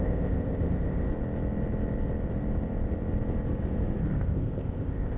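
Yamaha Drag Star 650's 649 cc V-twin engine running steadily as the motorcycle rides along the road. About four seconds in, the engine note falls and its steady tone breaks up.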